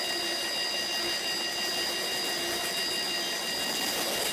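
Loaded coal train's hopper cars rolling past close by: a steady, loud noise of steel wheels on rail, with a faint tone that comes and goes.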